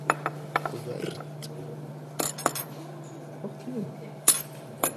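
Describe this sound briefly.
Scattered sharp clinks and taps of laboratory glassware being handled.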